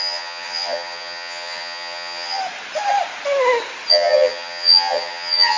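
Dog whining in a run of short, falling whimpers that come more often in the second half.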